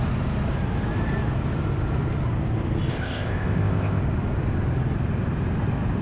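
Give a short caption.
Steady low rumble of a motorcycle riding in slow, dense city traffic, heard from an action camera mounted on the bike, with the noise of the surrounding cars and rickshaws.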